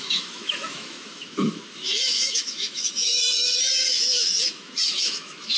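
Iberian lynx mating calls: high, wavering yowls, one long call from about two seconds in to nearly five, then shorter calls near the end. A brief low thud comes a little before the first call.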